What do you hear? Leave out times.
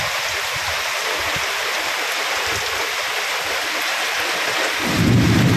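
Heavy rain pouring steadily in a nor'wester thunderstorm.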